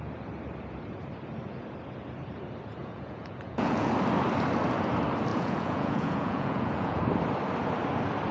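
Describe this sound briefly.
Street traffic noise.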